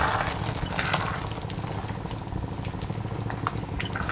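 Thick, milky pasta sauce simmering and bubbling in a pan while a spatula stirs through it, busiest in the first second with small scrapes and clicks scattered after.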